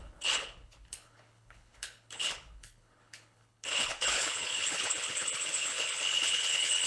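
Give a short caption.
Power drill with a half-inch bit boring out a stripped exhaust manifold bolt hole in an SR20DET's aluminium cylinder head, opening it up to be tapped M14×1.5 for a Keysert insert. The drill runs in short trigger bursts.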